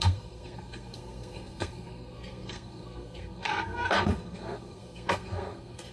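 Knocks and clatter from handling a dialysis machine's blood pump module and a screwdriver on a desk. There is one knock just after the start, a cluster of loud knocks about four seconds in as the unit is turned upright and the screwdriver is put down, and one more knock about a second later.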